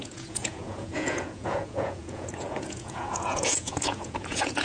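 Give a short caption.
Close-up eating sounds of spicy glass noodles: wet chewing, lip smacks and slurps, a dense run of clicks and squelches.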